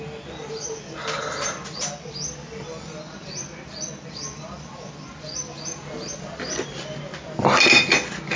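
A bird chirping over and over, short high falling chirps about two a second. A brief, loud, noisy clatter breaks in about seven and a half seconds in.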